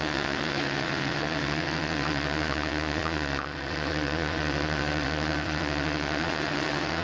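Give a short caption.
Diesel power pack of a self-propelled modular transporter running steadily under load, a continuous low drone with a constant hum, as the transporter creeps along.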